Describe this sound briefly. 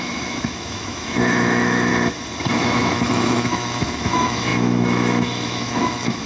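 Sony CFD-V17 boombox radio being tuned across the dial through its own speakers.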